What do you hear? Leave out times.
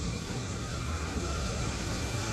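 Hollymatic 180-A mixer grinder running in mix-only mode, its 10 hp motor turning the mixing paddles in the empty stainless hopper: a steady mechanical hum and rumble.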